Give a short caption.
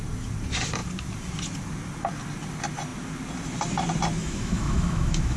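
Plastic heater blower motor and fan housing parts being handled and fitted together.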